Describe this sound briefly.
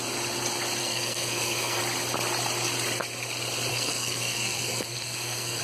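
Steady sound of running water, with a low hum underneath.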